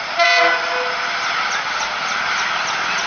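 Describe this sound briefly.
Multi-tone air horn of an approaching Indian Railways EMD diesel locomotive.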